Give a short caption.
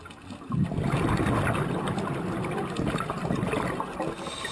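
Scuba diver breathing through a regulator underwater.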